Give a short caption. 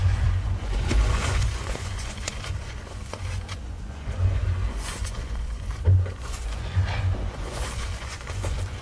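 Soft, powdery chalk blocks being crushed and crumbled, an uneven run of crunching and crackling with a powdery hiss. Low thumps of handling run underneath.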